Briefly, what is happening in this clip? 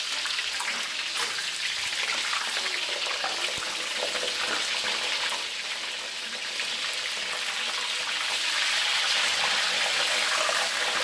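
Two whole fish frying in hot oil in a steel wok.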